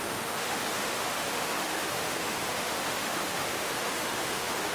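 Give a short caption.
Waterfall pouring down a rock face into a plunge pool: a steady, unbroken rush of falling water, more hiss than rumble.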